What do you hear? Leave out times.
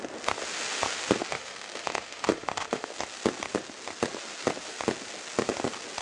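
Fireworks display going off: a dense, irregular run of bangs and crackles.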